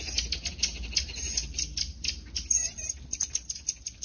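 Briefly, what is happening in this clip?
Marmosets giving many short, high-pitched chirps and squeaks while feeding together.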